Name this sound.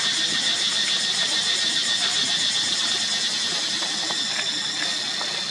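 cicada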